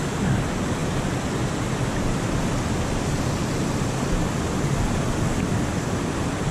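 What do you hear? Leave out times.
Rushing water of a small mountain-creek waterfall and cascades close by: a steady rush of falling water.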